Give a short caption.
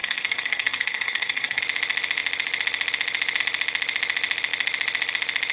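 Film projector running steadily: an even, fast mechanical rattle that does not change.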